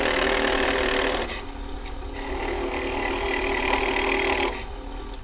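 Scroll saw running, its reciprocating blade cutting through a pine board to open a slot between two drilled holes. The sawing stops about five seconds in.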